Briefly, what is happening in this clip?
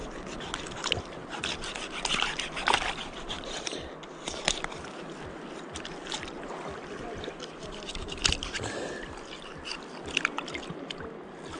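Knife cutting and scraping at a freshly caught tuna's gills to bleed it, with wet handling, splashing water and scattered small knocks throughout.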